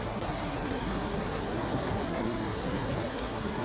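Rough sea surging and breaking against the rocks below, a steady rushing noise.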